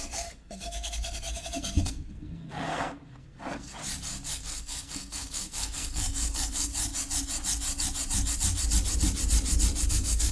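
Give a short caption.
A stiff wire brush scrubbing rust off a wet cast-iron sad iron in fast back-and-forth strokes. The scraping stops briefly a few times when the brush is moved to a new spot.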